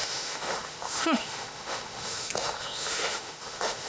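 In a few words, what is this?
footsteps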